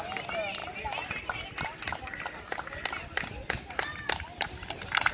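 Irregular hand claps from a group of youth footballers, mixed with their overlapping chatter and calls.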